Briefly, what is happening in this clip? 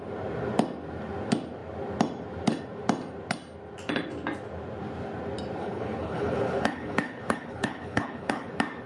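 Hand hammer striking a hot wrought iron bar on an anvil.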